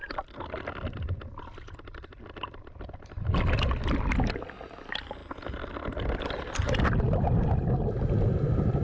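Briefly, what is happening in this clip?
Muffled underwater water noise as a diver goes under with the camera.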